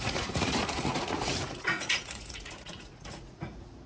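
Handfuls of dry wood chips dropped onto charcoal in a grill, a light scattered clattering and clinking, loudest about two seconds in and fading after.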